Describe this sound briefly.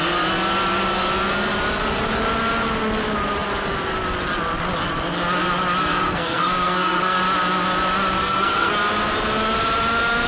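Dirt kart engine at racing speed, heard from on board the kart, its pitch rising and falling with the throttle.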